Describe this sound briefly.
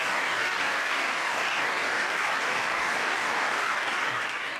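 Audience applauding.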